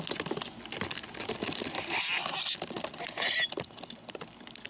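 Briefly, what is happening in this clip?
Birds feeding on scattered seed: a dense patter of pecking taps, with a few short, high chirps now and then.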